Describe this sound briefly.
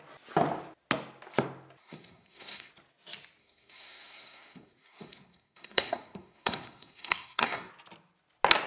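A hammer tapping a hand tool set into the cut line of a CNC-cut PVC sheet, knocking the cut shapes free, in quick runs of sharp taps, the first about six strikes in a row. Between the runs, loose PVC pieces knock and clatter as they are lifted out.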